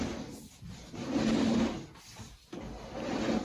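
Sewer inspection camera's push cable being fed into the line in strokes, rubbing and sliding: three swells of scraping noise about a second and a half apart, the middle one the loudest.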